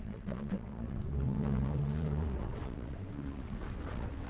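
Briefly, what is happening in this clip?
Small boat's outboard motor running under way.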